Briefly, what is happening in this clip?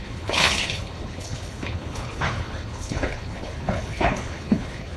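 Ground nuts poured from a plastic tub into a steel bowl: scattered light clicks and patters.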